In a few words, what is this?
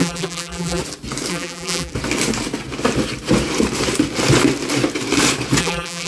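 plastic packaging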